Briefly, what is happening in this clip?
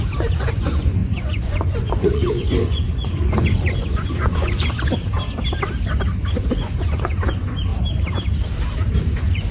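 A flock of free-ranging chickens clucking as they forage, with many short, high peeping calls from chicks mixed in throughout.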